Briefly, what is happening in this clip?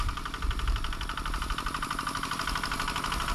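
Single-cylinder diesel engine of a two-wheel walking tractor running steadily under load with a fast, even knock, its wheels clogged with mud and straw.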